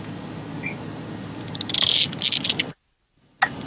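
Low background hiss of a live video-call audio feed, with a few short crackly bursts about two seconds in. Near the end the audio cuts out to dead silence for about half a second: the connection dropping out.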